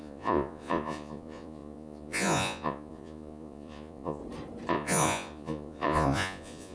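Particleboard desk panels and hardware being handled: a series of knocks, clatters and scrapes, with a few strained grunts. The loudest come near the end.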